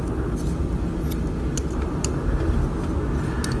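A handful of faint, scattered clicks from the plastic joints and parts of a small Iron Factory transforming robot figure being turned and folded by hand, over a steady low hum.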